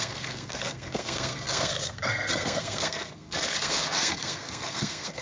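Paper napkin being handled and crumpled by hand right against the microphone: an irregular run of rustling, crinkling and scraping.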